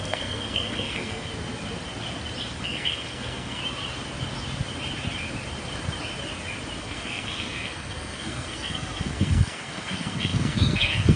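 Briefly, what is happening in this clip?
Outdoor rural ambience with birds chirping over a steady background hiss.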